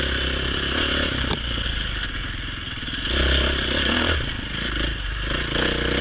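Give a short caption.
Dirt bike engine running under varying throttle as it is ridden along a bumpy dirt trail, with clattering from the bike over the ground.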